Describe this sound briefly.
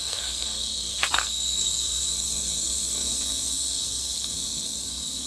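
A steady, high buzzing insect chorus in the woods that slowly swells and fades, with a few scattered sharp clicks.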